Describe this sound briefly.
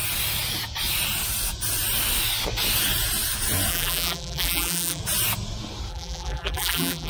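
Aerosol can of black spray paint hissing in sweeping passes as a guide coat is laid over primer. There are many short clicks throughout and a few brief pauses.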